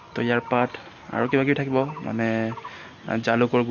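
A man's voice speaking in short phrases, with one drawn-out, held sound about two seconds in.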